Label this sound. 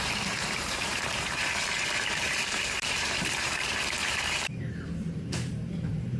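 frying food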